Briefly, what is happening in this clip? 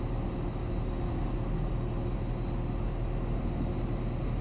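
Four General Electric CF6-80C2 turbofans of a Boeing 747-400 freighter running at taxi power: a steady whine over a deep rumble.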